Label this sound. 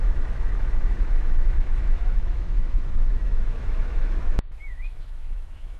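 ambience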